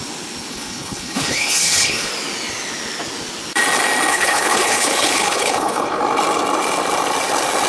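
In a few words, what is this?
band saw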